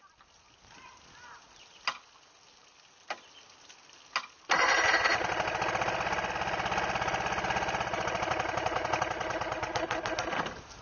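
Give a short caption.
1973 Chrysler 70 hp three-cylinder two-stroke outboard on a cold start.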